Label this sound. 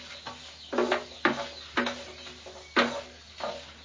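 chicken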